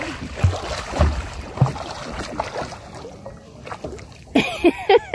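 Kayak being paddled on calm water: paddle strokes and water moving along the hull, with a few soft knocks. A few loud short bursts come near the end.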